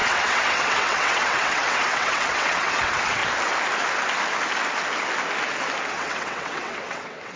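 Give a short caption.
A theatre audience applauding.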